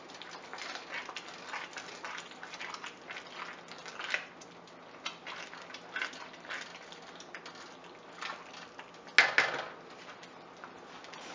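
Silicone spatula stirring a thick, simmering carrot halwa of milk and khoya in a large pan: irregular soft scrapes and squelches, with one louder clack about nine and a half seconds in.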